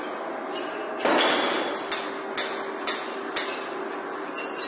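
Machine-shop noise: about a second in a loud clatter and a steady machine hum start, followed by four sharp metal knocks about twice a second.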